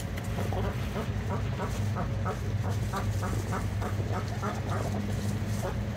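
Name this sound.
duck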